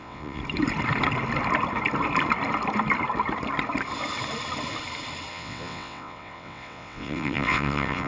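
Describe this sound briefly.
Scuba regulator breathing heard underwater.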